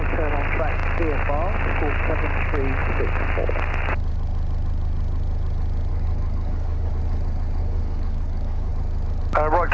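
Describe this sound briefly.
Piper Warrior II's four-cylinder Lycoming piston engine running at low taxi power, heard inside the cabin.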